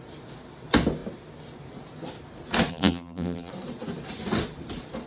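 Large cardboard shipping box being opened and unpacked by hand: a series of thumps, knocks and rustles from the flaps and packing, the loudest about half a second in and two close together near two and a half seconds in, with lighter handling noises after.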